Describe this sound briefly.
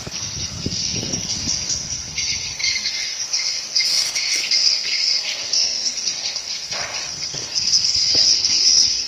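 A steady, high insect chorus of chirring that pulses slightly and runs unbroken, with a few short bird chirps.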